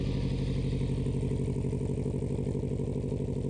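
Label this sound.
car engine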